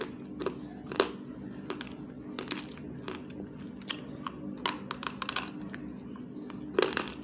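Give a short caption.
Mouth sounds right at the microphone: irregular sharp clicks and smacks of lips and teeth on a flat stick, as in eating food off it, over a steady low hum.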